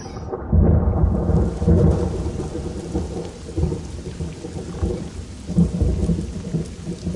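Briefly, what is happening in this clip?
Thunderstorm.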